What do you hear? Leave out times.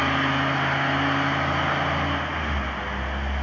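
Two small hatchback engines launching from a standing start and revving hard through the gears in repeated rising sweeps, fading as the cars pull away.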